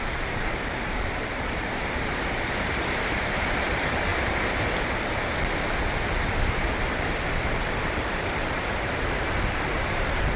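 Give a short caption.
Wind blowing on an outdoor nest-camera microphone.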